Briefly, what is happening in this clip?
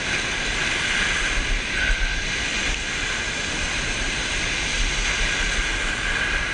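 Wind buffeting the microphone in a fluttering low rumble, over the steady wash of waves breaking on a shingle beach.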